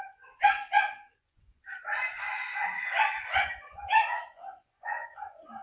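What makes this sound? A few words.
puppy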